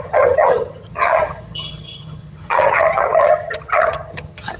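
Dogs barking in short bursts while playing and play-fighting in a group. A few single barks come first, then a quicker cluster of barks about two and a half seconds in.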